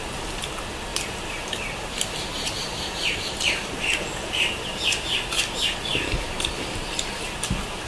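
A quick run of about ten short, falling chirps in the middle, from a small creature. Under it, faint scattered clicks and ticks come from fingers mixing rice on a steel plate.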